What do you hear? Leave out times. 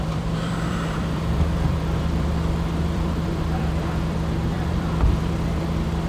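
Steady low hum of an idling vehicle engine.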